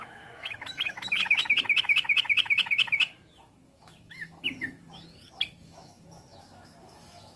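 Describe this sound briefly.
Caged yellow-vented bulbuls (trucukan) calling in several bursts of fast, repeated high notes.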